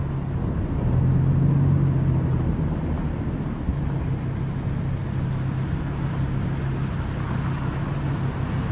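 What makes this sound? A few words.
engine and water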